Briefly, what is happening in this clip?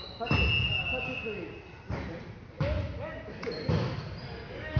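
Indoor volleyball rallies echoing in a gymnasium: repeated sharp smacks of the ball off players' hands and forearms, with players' shouts and calls between the hits.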